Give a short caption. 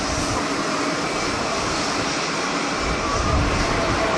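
Boeing 737-800 jet engines at takeoff thrust.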